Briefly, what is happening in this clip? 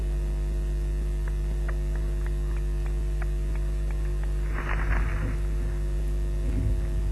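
Steady electrical mains hum with many overtones on a live nest camera's audio line, with scattered faint clicks and two brief noisy bursts.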